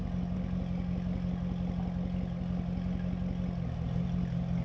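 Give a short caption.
C6 Corvette Grand Sport's 6.2-litre LS3 V8 running at low revs through its quad exhaust as the car creeps backward.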